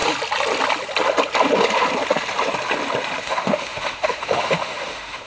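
Splashing in shallow muddy water: hands slapping and grabbing at a fish, then feet wading through the water, irregular splashes that fade off near the end.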